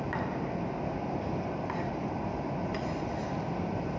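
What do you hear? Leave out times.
Chef's knife halving cherry tomatoes on a wooden chopping board: irregular light knocks of the blade on the board, over a steady low hum.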